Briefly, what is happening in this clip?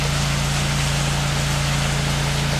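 Pressure washer engine running at a steady speed under load, with the even hiss of water spraying from the wand during the rinse.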